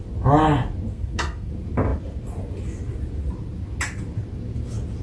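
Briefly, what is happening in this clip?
Eating sounds at a table: scattered small clicks and knocks.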